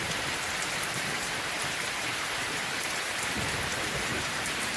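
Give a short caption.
Steady rain with low thunder rumbling in several slow swells.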